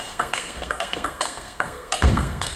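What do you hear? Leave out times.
Table tennis rally.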